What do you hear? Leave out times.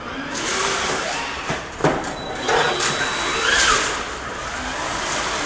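Amphibious RC car driving through shallow water: its motor whine rises and falls with the throttle over the hiss and splash of water churned up by its wheels.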